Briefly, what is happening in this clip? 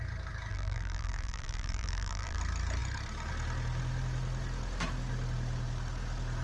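Small grey Ferguson TE20 tractor's engine running, its note rising and falling as the throttle and load change. There are a few brief sharp clicks along the way.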